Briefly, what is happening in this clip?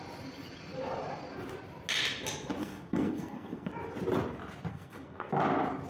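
A cardboard product box being handled and opened on a hard floor: a series of short thumps and scrapes of cardboard.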